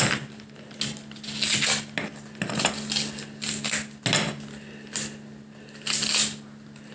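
Dry onion skin being peeled by hand: irregular papery tearing and crinkling strokes, with a faint steady low hum underneath.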